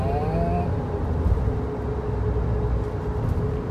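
Cabin noise of a moving kei car on an expressway: a steady low road and engine rumble with a constant hum. A brief rising whine comes in the first second.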